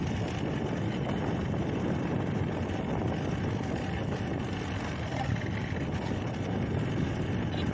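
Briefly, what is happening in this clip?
Steady rush of wind over the microphone of a moving motorcycle, with the bike's running and road noise underneath.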